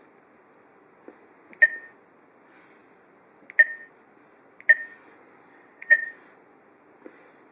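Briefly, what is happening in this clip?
A NAVITIME car navigation unit's touchscreen gives a short, high beep to confirm each key press as kana characters are typed into its search box.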